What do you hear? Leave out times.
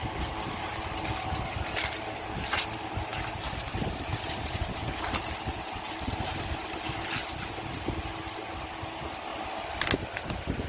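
Aluminium foil crinkling and rustling in short bursts as it is unwrapped from a roll of chapatis.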